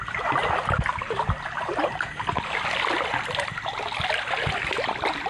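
Shallow river water trickling and splashing lightly, stirred by someone wading through it, with a couple of dull low knocks about a second in.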